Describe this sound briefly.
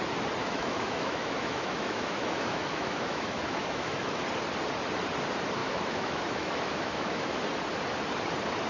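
Steady, even rushing noise that does not change, like running water.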